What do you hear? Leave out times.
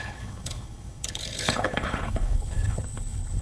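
Arris NVG589 modem/router giving off a steady high-pitched whine, which the owner puts down to a fault in units of that model from a certain production period. Over it come handling noises: clicks, rubbing and knocks as the unit is lifted and moved about.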